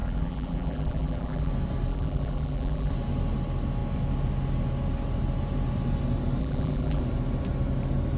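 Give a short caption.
TIG (gas tungsten arc) welding arc burning with a steady hum while filler wire is fed into the root of an open V-groove joint in 3/8-inch plate.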